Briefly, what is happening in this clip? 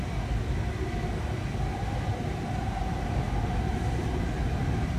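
Passenger train running along the rails, heard from inside the carriage: a steady low rumble of wheels on track.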